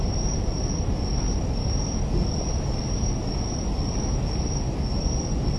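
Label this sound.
insect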